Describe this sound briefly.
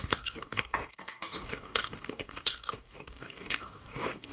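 Close-miked eating of roast pork on the bone.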